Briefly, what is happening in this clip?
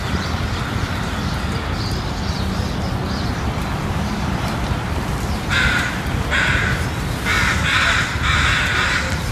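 Crows cawing.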